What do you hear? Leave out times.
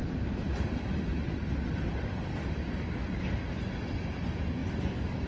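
Freight train of railroad tank cars rolling past: a steady low rumble of steel wheels on the rails, with a few sharp clicks from the wheels and couplers.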